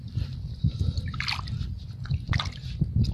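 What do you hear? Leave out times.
A hand moving in shallow seawater: irregular small splashes, sloshes and drips.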